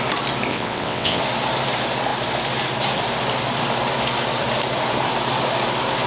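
Steady hiss of running water with a low hum underneath, and a few sharp clicks of a knife working on scallop shells.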